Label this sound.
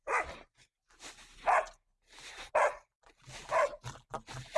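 dog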